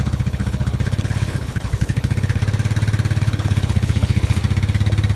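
Four-wheeler ATV engine running steadily, with an even, rapid pulsing beat.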